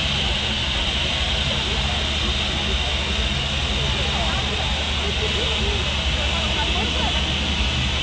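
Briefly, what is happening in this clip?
Steady low hum and hiss of a fairground tower ride's machinery, with faint voices in the background.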